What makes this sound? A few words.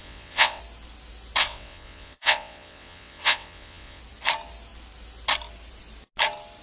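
clock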